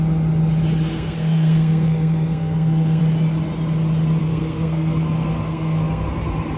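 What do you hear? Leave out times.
Electric suburban passenger train at the station platform.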